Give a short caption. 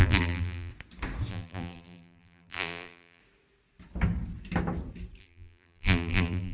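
Hinged landing door and doors of an original ZUD passenger lift being opened and shut by hand: a series of bangs, knocks and rattles.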